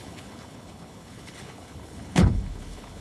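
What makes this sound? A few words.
thump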